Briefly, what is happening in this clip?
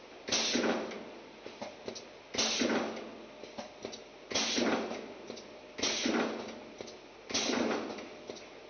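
Pneumatic stations of an automatic aerosol filling line cycling.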